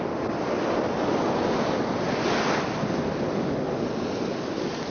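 Glacier ice calving and crashing into the sea: a long rush of tumbling ice and splashing water that swells about two and a half seconds in, then eases off.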